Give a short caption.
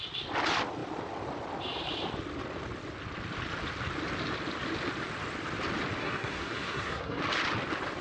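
Wind buffeting the microphone of a phone carried on a moving motorcycle, with the bike's engine running underneath and a few louder gusts.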